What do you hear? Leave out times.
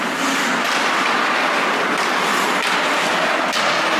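Ice hockey play: a steady hiss of skates on the ice, with about five sharp knocks of sticks, puck and boards.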